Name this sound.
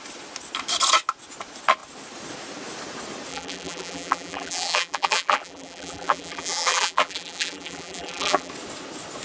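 impact driver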